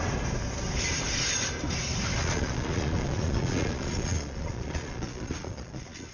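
Russian Railways passenger train passing on the track, a steady rumble of wheels and coaches that fades out near the end.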